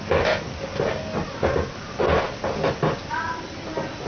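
Monitor stand being fitted onto the back of an Acer KA270H monitor: a few short knocks and clicks as the parts are pressed together, the loudest about two seconds in.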